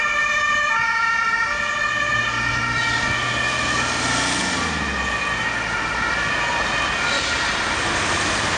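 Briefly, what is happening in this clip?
Red Cross ambulance's two-tone siren alternating steadily between two pitches, signalling an emergency run.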